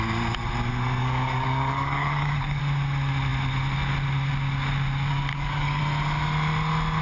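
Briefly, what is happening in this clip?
Yamaha R1 motorcycle's inline-four engine running hard on track, its note rising and falling as the bike accelerates and slows, with a couple of abrupt steps in pitch. A steady rush of wind noise runs underneath.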